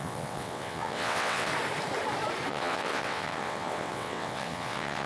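Sea surf washing in, with one wave swelling up about a second in and dying away over the next two seconds.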